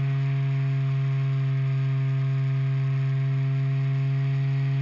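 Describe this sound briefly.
The electric motor and propeller of a Parkzone Extra 300 RC plane, heard from on board in flight: a loud, steady drone.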